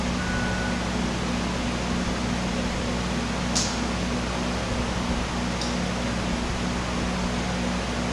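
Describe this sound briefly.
Steady machine hum, like a running shop fan.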